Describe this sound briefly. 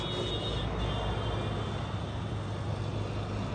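Road traffic noise: vehicle engines running past in a steady low rumble.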